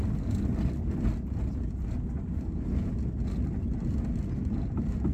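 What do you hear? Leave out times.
Car driving over a rough dirt track, heard from inside the cabin: a steady low rumble of engine and tyres, with a few light knocks.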